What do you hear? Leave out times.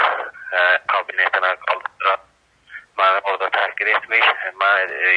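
A man speaking Azerbaijani over a telephone line, the voice thin and narrow in range.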